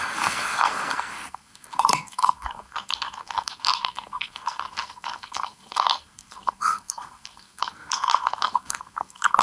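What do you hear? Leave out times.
A Siberian husky puppy eating dry kibble from a plastic bowl: quick, irregular crunching and clicking as it chews.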